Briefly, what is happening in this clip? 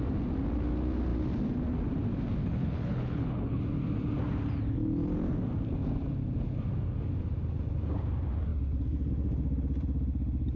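Quad bike (ATV) engine under way across rough ground.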